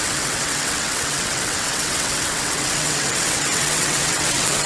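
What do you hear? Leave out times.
Onboard sound of a Great Planes Revolver RC airplane in flight: loud wind rush over the camera with the propeller and motor droning at a steady pitch.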